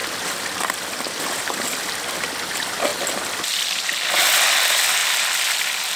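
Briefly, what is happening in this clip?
Creek water running.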